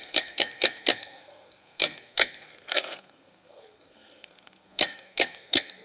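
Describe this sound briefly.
Paintball marker firing close by.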